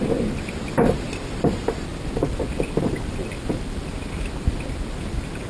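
Muffled underwater knocks and clicks picked up through a GoPro dive housing: one sharp knock about half a second in, then several softer ticks.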